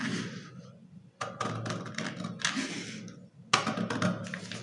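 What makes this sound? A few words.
scissors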